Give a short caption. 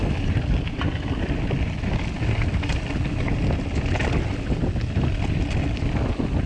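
Orbea Occam TR M30 mountain bike rolling down a dirt singletrack: a steady low rumble of wind buffeting the microphone and tyres on the trail, with scattered sharp clicks and rattles from the bike over bumps.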